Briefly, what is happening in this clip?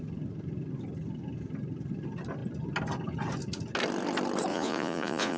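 Wooden outrigger canoe being paddled over calm water.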